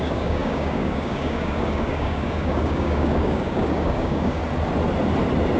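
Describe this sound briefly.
LCAC air-cushion landing craft (hovercraft) running ashore on the beach: a steady, deep rumble with a rushing noise from its engines, lift fans and propellers, with no breaks or changes in pitch.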